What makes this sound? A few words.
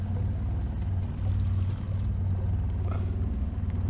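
outboard motor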